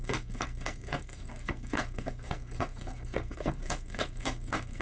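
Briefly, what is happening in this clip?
A tarot deck being shuffled by hand.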